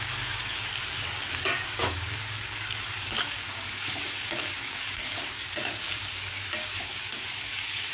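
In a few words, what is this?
frying food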